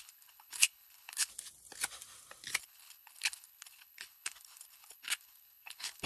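Reiff Knives Circadian bush knife, with its high saber grind, shaving curls off a wooden stick: a string of short scraping strokes, roughly two a second.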